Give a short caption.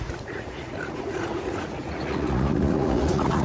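Two English bulldogs play-wrestling and mouthing each other.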